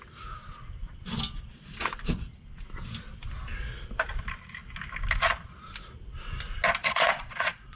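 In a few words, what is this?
hand tools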